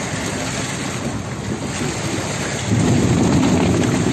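Rumbling, splashing wash of seawater against the boat and the fishing net as the crew hauls the net in by hand, getting louder about three seconds in.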